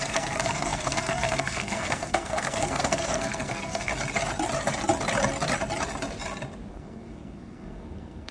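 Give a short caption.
Wire balloon whisk beating egg yolks and sugar in a glass bowl.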